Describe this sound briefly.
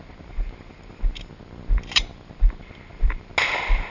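Four shotgun shots.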